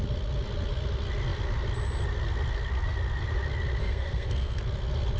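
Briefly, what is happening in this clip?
Steady, loud rumble of wind and road noise on the microphone while riding.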